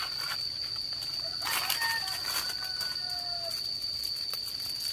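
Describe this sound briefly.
Chickens calling in short bursts, a few times, over a steady high-pitched tone.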